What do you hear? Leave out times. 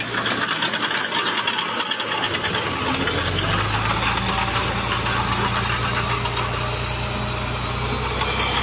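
Heavy diesel engine of earthmoving machinery working under load, over a constant rough mechanical clatter.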